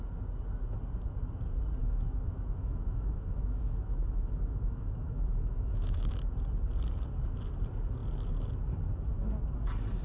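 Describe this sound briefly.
A car driving, a steady low rumble of engine and road noise.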